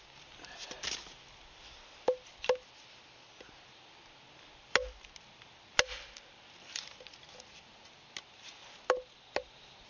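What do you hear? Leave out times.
Hatchet chopping and splitting kindling on a log.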